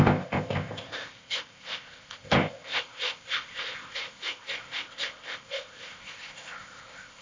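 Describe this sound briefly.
Kitchenware being handled.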